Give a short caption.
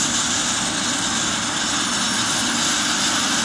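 Eurocopter EC120 Colibri helicopter turbine running.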